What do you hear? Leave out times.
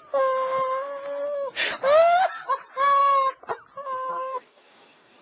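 A man's uncontrollable laughter, stifled behind his hand.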